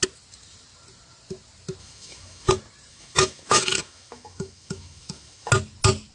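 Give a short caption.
A metal tool striking inside a bamboo tube to knock out its inner node walls.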